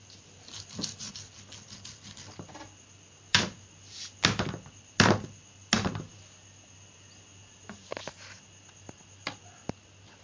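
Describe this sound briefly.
Onion being grated on a hand grater.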